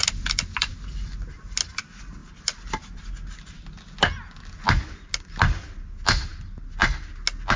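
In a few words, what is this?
chopping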